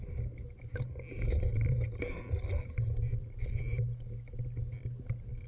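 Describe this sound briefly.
Muffled underwater noise through a handheld camera's housing: a steady low rumble with frequent knocks and scrapes as the housing bumps against the diver's scuba gear.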